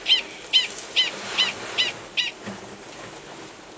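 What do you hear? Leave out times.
Male Gunnison's prairie dog giving its mating call.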